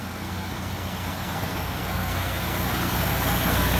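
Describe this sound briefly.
Class 153 diesel multiple unit approaching, its engine rumble building steadily as it nears.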